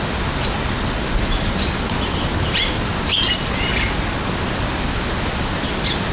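Red-rumped swallow (Cecropis daurica) singing: a short burst of high chirps and twitters from about a second and a half to three and a half seconds in, then a few scattered single notes, over steady low background noise.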